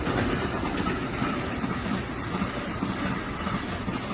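Container wagons of a freight train rolling past, a steady loud rumble of steel wheels on the rails.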